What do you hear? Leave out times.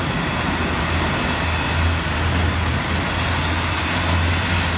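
A freight train's long rake of bogie hopper wagons rolling past, a steady heavy rumble.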